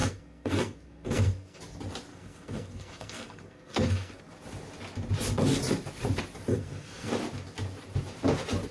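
Cardboard shipping box being opened: a razor blade slitting the packing tape, then the flaps pulled and folded back with several sharp cardboard knocks and scrapes, and brown kraft packing paper rustling near the end.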